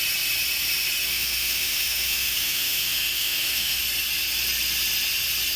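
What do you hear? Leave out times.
Instant Pot electric pressure cooker venting steam through its release valve during a quick release of pressure after cooking at high pressure: a loud, steady hiss.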